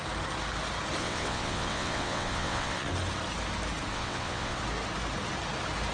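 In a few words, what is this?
concrete mixer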